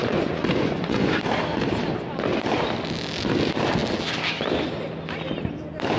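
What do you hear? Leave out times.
Aerial fireworks bursting overhead: a dense, irregular run of crackling pops.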